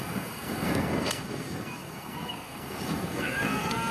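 Wind buffeting the microphone, with a single sharp crack of a golf club striking the ball a little over a second in. Near the end, spectators start calling out.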